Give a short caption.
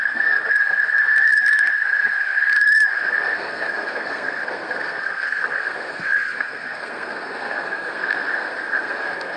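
Mountain bike rolling fast down a loose gravel track: continuous tyre noise on the gravel.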